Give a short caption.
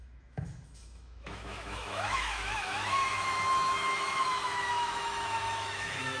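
Electric rotary polisher with a foam pad whining steadily as it buffs car paint.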